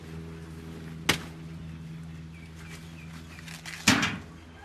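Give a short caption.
Irregular knocks and thuds as banana trunk pieces are cut with a machete and handled.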